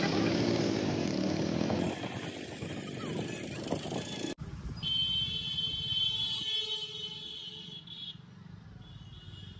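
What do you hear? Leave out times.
Motorcycle engine running at low speed, its pitch rising and falling with the throttle.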